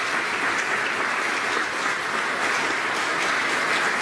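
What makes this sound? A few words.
crowd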